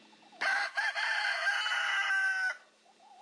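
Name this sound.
rooster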